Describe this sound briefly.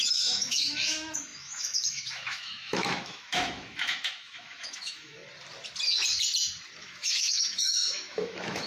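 Lovebirds chattering: bursts of shrill high chirps that come and go, with a few sharp knocks in between.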